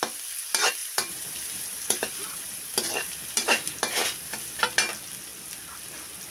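A perforated metal skimmer scraping and knocking against a metal kadai as chopped onion, green chillies and capsicum are stirred, over a faint sizzle of the vegetables frying in oil. The scrapes come irregularly, a couple a second, and stop about four and a half seconds in.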